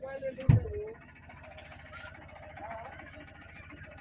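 Vehicle engine idling with a steady low rumble, heard from inside the cabin, with one heavy thump a little under a second in.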